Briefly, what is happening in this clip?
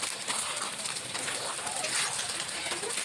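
Metal spoons scraping and clinking against a metal pan as rice in coconut milk is stirred.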